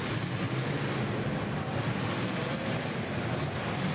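Engines of several demolition derby cars running and revving together in a loud, steady rumble.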